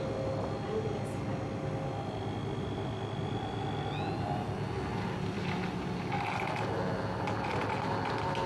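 Bamix immersion blender with its aerator disc running steadily in cold skim milk, whipping it into froth; it grows louder from about six and a half seconds in.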